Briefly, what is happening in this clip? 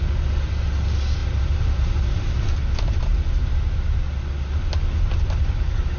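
Steady low rumble of a vehicle driving through traffic.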